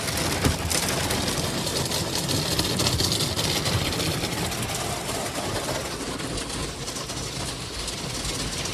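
Spinning brushes of a Ryko Soft Gloss Max automatic car wash scrubbing over the car's windows and body, with water spray and the wash machinery running, heard from inside the car. One sharp knock about half a second in.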